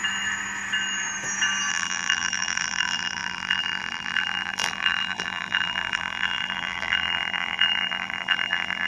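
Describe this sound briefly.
ESU LokSound V5 micro decoder playing MP36PH diesel locomotive sound through the N-scale model's small speaker. A whine falls slowly in pitch as the model slows to a stop.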